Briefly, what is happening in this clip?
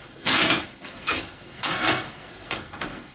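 Handling noise of fishing tackle and a seat box.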